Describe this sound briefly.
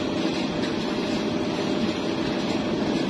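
Poultry slaughter line machinery running: a steady mechanical noise with a low, even hum from the motors and overhead shackle conveyor carrying plucked chickens.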